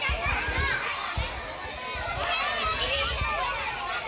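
Several children's voices shouting and chattering over one another at play, busiest near the end, with occasional dull low thumps underneath.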